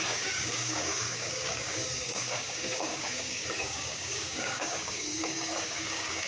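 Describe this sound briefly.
Wooden spatula stirring thick chicken gravy in a pot, with a few short irregular knocks and scrapes against the pot over a steady low hiss.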